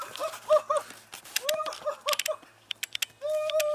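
A series of short animal calls, each rising and falling in pitch, about three or four a second, with a few sharp clicks between them and one longer held call near the end.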